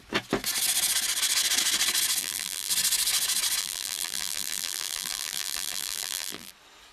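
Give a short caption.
Hand sanding with 180-grit sandpaper, sped up to double speed: long runs of fast, hissing rubbing broken by a few short pauses and sharp knocks.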